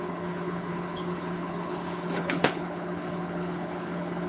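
Steady low electrical hum, one held tone with overtones above it. Two faint clicks come about two and a half seconds in.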